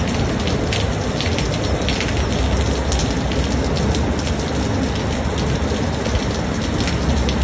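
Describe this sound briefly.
Rain falling steadily.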